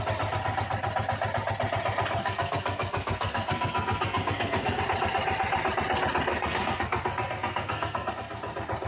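Walk-behind power tiller's single-cylinder diesel engine chugging steadily as it is driven over spread rice stalks to thresh them. The beat swells a little about halfway through and dips briefly near the end.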